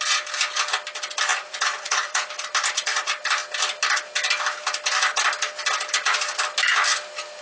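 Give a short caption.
Hand wrench working the bolts of a Triumph Spitfire bonnet bracket: rapid clicking and scraping in repeated short bursts with brief pauses, as the bracket is tightened while the bonnet is pushed into line.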